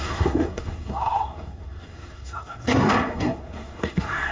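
A heavy wooden box with something inside being lifted and handled, with a loud bump about two and a half seconds in and a few lighter knocks.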